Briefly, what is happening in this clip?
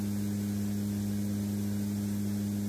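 Cabin drone inside a WC-130J Hercules in flight: its four turboprop engines and propellers give a steady low hum in two pitches over an even rushing hiss.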